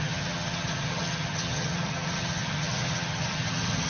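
Fire engine's diesel engine running steadily to drive its pump, a constant low drone, with a rougher sound joining in about three and a half seconds in.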